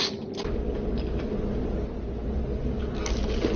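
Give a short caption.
Close-miked eating sounds: wet chewing, biting and lip smacks as saucy noodles and seafood are eaten, a run of short, irregular wet clicks.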